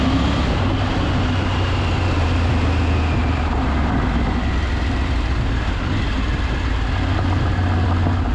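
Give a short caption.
Vehicle engine running under way with a steady low drone, its pitch slowly rising and falling with the throttle.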